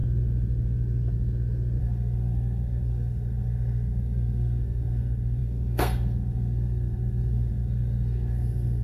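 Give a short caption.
A steady low hum.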